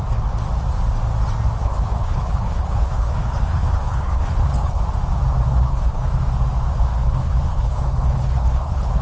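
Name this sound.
horse hooves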